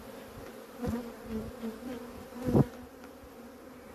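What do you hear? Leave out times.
Honeybees humming steadily around an opened hive, the colony agitated. Several sharp knocks of wooden frames and a hive tool as the frames are handled.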